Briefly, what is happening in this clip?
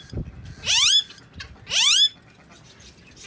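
Alexandrine parakeets screeching.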